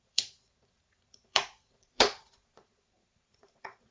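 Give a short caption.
Sharp plastic-and-metal clicks of a 3-volt battery holder and its 9-volt-style snap connector being handled and fitted together.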